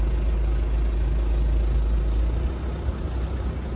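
Low, steady rumble of a car driving, heard from inside the cabin, easing off slightly near the end.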